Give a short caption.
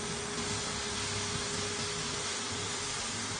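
Bosch low-pressure (HVLP) paint sprayer running: its turbine blows air continuously through the hose, and the spray gun hisses steadily as it sprays paint, with a constant whine underneath.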